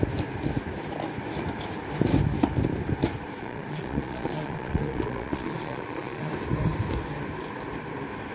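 Hands handling and picking at a taped cardboard parcel, with irregular scrapes and knocks, loudest about a third of the way in, over a steady low background hum.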